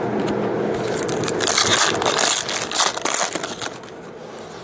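Foil trading-card pack wrapper being crinkled and torn open by hand: a run of sharp, crackly crinkles from about one and a half seconds in, lasting about two seconds.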